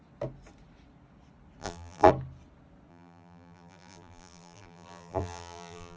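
Handmade frame hand drum struck four times with its beater, each hit leaving a short low boom. Two of the hits come close together near two seconds in, the second of them the loudest. The last hit, about five seconds in, is followed by a brief rustle.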